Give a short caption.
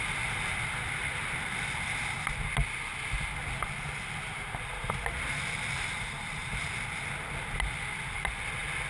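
Wind rushing over the microphone of a camera mounted on a paraglider pilot in flight: a steady whoosh, with scattered sharp clicks and taps.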